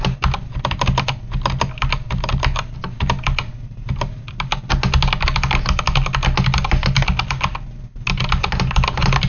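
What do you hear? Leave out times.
Fast, continuous typing on a Royal Kludge RK100 mechanical keyboard with Gateron Red linear switches, in its stock, not yet lubed state, with a few short pauses.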